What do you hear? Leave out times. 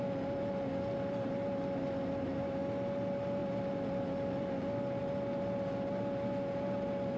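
Cat 140G motor grader's six-cylinder diesel engine running steadily under load as the grader drives along a dirt road, with a steady high whine over the engine's rumble.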